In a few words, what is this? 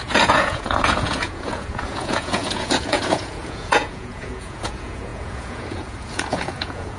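rooster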